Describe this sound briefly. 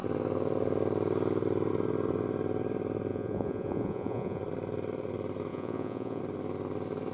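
Yamaha FZ-07's parallel-twin engine running through a Toce aftermarket exhaust as the bike circles, its note rising and falling with the throttle.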